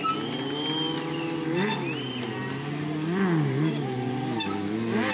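Sport motorcycle engines revving during wheelie stunts, their pitch rising and falling again and again with the throttle as the riders hold the front wheel up. There are a few brief sharp sounds along the way.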